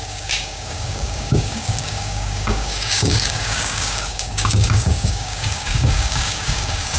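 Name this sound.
frying food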